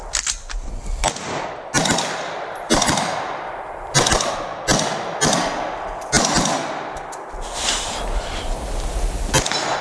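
Gunfire during a timed 3-gun stage: about a dozen shots, many in quick pairs, then a pause of a few seconds before one last shot near the end. Metallic clangs of hits on steel targets ring in with the shots.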